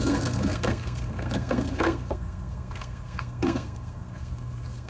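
Small household items being handled and set down: a few separate knocks and clatters with some rustling, over a steady low hum.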